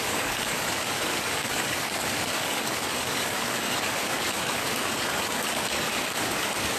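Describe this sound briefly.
Heavy rain falling steadily on leaves and ground, a dense even hiss with a few louder drop hits.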